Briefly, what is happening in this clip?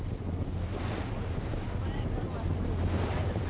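Wind buffeting the microphone over the wash of choppy open water, with a steady low hum underneath.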